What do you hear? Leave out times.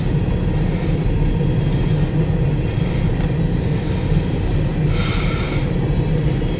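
CSX empty coal hopper train rolling past: a steady low rumble of wheels on rail, heard from inside a car.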